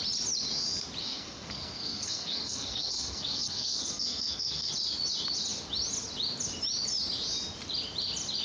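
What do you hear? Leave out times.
A chorus of small birds singing together, a dense run of quick, high chirps and trills that hardly pauses.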